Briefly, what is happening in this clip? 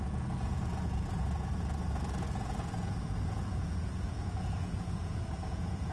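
Cabin noise of an Embraer ERJ-145LR slowing on the runway after landing: a heavy, steady rumble from its Rolls-Royce AE 3007 engines and the rolling wheels, with a faint whine dropping slightly in pitch.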